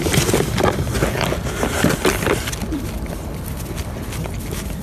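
Labrador puppies eating soaked kibble from plastic tubs in a cardboard feeder: small eating noises and clicks, with a few sharper knocks about two seconds in. The second half is fainter.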